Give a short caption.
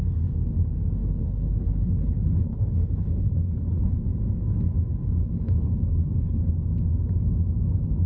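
Steady low rumble of a car driving, heard inside the cabin: engine and road noise.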